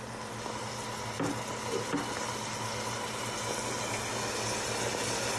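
Chopped onions in olive oil sizzling gently in a pot on the stove, with a steady hiss that grows a little louder. Two sharp taps about a second and a half and one and a half seconds in are the loudest sounds.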